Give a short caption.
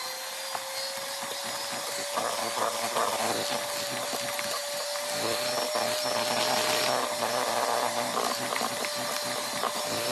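Electric hand mixer running steadily, its beaters whirring through cake batter in a large plastic bowl with one steady whine.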